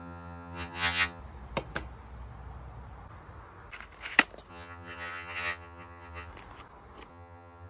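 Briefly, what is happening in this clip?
A series of sharp metallic clicks and snaps from steel-cased 9×18mm Makarov cartridges being handled and a Polish PM-63 RAK submachine gun's magazine being handled.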